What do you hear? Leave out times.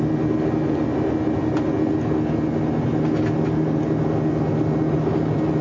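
Jet airliner cabin noise in flight during the climb after takeoff: the engines run steadily, a constant hum with several steady tones over a rushing air noise.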